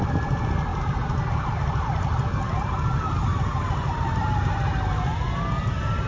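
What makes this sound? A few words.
siren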